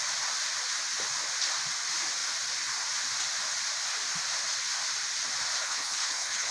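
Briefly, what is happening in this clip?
Small waterfall spilling down a rock face: a steady hiss of falling and splashing water.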